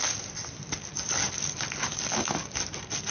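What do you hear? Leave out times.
A plastic mailer bag crinkling and rustling in the hands while scissors snip it open: faint, scattered small clicks and rustles.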